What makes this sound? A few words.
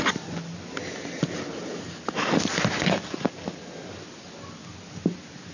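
plastic tub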